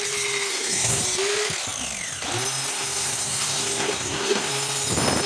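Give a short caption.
Handheld angle grinder with an abrasive disc grinding rust off an old steel bill hook blade: a steady motor whine that dips in pitch now and then, over harsh grinding noise.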